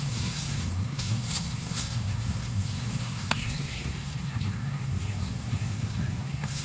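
Thin plastic sheet crinkling in short bursts as it is peeled off a soft log of banana dough, over a steady low rumble and faint chirping calls.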